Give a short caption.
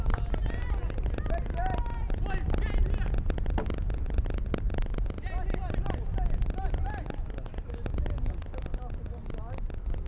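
Field hockey match ambience: players' scattered shouts across the pitch over a steady low rumble.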